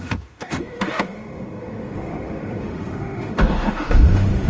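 A stock C5 Corvette's LS1 V8 is started: a few clicks first, then the starter cranks about three and a half seconds in and the engine catches, flares and settles into a steady run.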